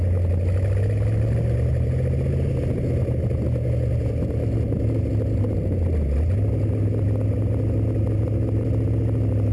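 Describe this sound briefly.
Rat rod engine with Stromberg carburettors on a home-built intake, running as the car is driven. Its note rises and falls with changes in speed.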